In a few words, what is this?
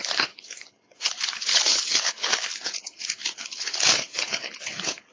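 foil wrapper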